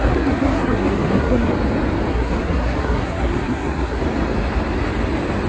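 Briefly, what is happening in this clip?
Freight train cars rolling past close by.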